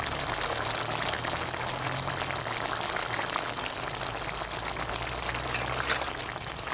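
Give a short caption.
Spare ribs simmering in a thick sauce in a black pan, bubbling and sizzling steadily.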